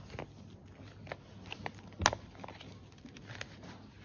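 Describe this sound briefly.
Paper study cards being handled: scattered rustles, light clicks and taps.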